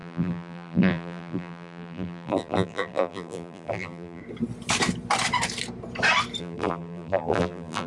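Kitchen handling noises: a run of sharp knocks, clicks and clatter as items are taken out and set down on a counter, with a few longer rustles about halfway through.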